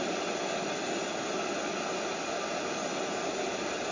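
BRS-3000T ultralight canister gas stove burning at full output, a steady, even rushing noise, heating a heat-exchanger pot of water that is close to the boil.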